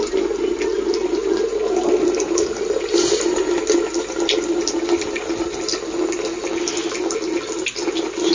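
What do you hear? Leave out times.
Thin stream of water from a bathroom mixer tap running steadily into a ceramic sink and down the drain, with the splashing dipping briefly a few times.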